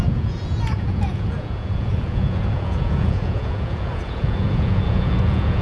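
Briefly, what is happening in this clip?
Airbus A321 twin jet engines at full takeoff thrust: a steady heavy rumble with a thin high fan whine as the airliner rolls towards the microphone.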